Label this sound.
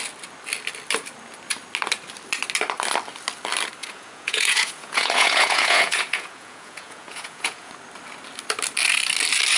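flower pot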